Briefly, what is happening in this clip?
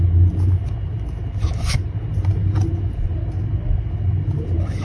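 Trading cards rubbing against each other as a card is slid off the front of a stack.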